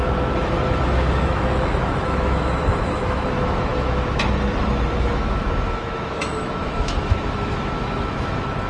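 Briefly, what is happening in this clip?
Boeing 777-300 jet engines at takeoff power, heard from far off: a steady roar with a faint whine that slowly wavers in pitch, and a few light clicks.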